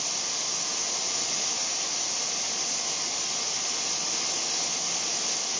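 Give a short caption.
Large extrusion blow moulding machine running: a loud, steady hiss with a few faint, even hum tones beneath it, unchanging.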